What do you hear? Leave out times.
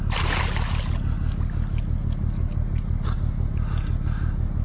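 Steady low rumble throughout.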